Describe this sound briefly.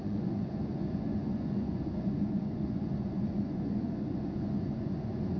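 Steady cabin drone of a jet airliner in flight, heard inside the cabin beside the wing: engine noise and rushing air, even and unchanging throughout, as the aircraft descends through cloud.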